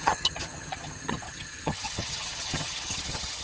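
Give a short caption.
Diced potatoes sizzling as they fry in hot oil in a stone-coated frying pan, with occasional sharp clicks.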